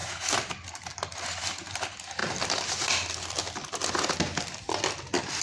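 Cardboard earphone box being opened by hand: its inner tray slides out of the printed sleeve with scraping, rustling and irregular light clicks, and one sharper tap a little past halfway.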